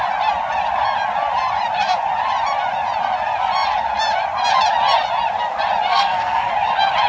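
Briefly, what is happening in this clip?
A large flock of geese flying over, a dense, unbroken chorus of many overlapping honking calls.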